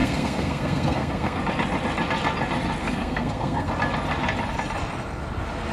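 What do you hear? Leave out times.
Bulldozer's diesel engine running steadily under load with a continuous metallic clatter.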